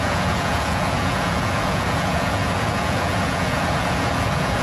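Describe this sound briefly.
Kitchen range hood exhaust fan running steadily and fairly loud, a constant rushing drone.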